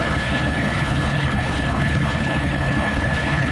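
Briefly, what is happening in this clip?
Helicopter in flight heard from inside the cabin: a steady low drone of engine and rotor with a constant high-pitched whine over it.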